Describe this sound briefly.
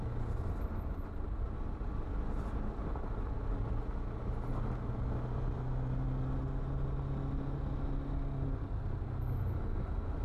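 Motorcycle engine running under way, with wind rumbling on the microphone.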